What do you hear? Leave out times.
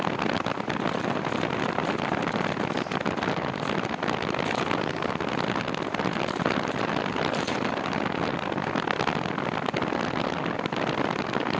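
Wind rushing steadily over the microphone of a camera on a moving bicycle, mixed with road noise.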